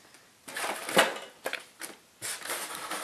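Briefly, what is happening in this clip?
Unpacking sounds: clear plastic wrapping crinkling and a polystyrene foam packing insert being handled, in several bursts of rustling with short pauses between.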